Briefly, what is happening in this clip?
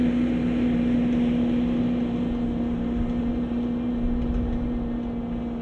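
Jungheinrich TFG 425s LPG forklift driving off at a steady speed, its engine holding one even note that slowly fades as the truck pulls away.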